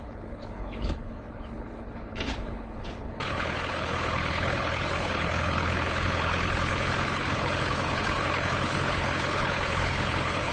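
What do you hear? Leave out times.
MTZ-82 tractor's four-cylinder diesel engine running steadily under way, towing two trailers loaded with round hay bales.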